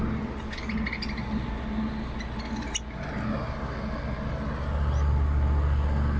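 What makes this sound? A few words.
machine hum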